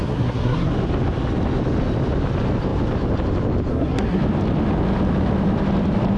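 Motorcycle engine running steadily at cruising speed under heavy wind noise on the rider's camera microphone. The engine tone climbs a little about three and a half seconds in.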